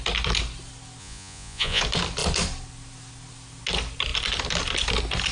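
Typing on a computer keyboard in three quick bursts of keystrokes with short pauses between, the last burst ending in one louder keystroke.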